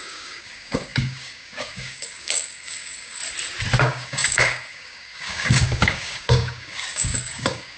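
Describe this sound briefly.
A cat shifting in a cardboard box and swatting at a dangling toy.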